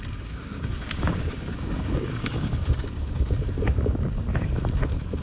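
Mountain bike riding fast down a dirt trail, heard from a chest-mounted action camera: wind rumbling over the microphone, with tyre noise and scattered sharp clicks and rattles from the bike over the ground.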